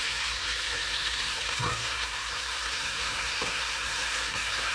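Raw chicken pieces sizzling as they go into hot oil in a stainless steel pot, a steady frying hiss. A dull thump about two seconds in, and a couple of light knocks later.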